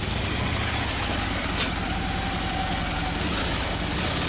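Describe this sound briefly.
Cruiser motorcycle's engine running at low speed with a steady low throb as the bike is ridden slowly up a ramp into a trailer.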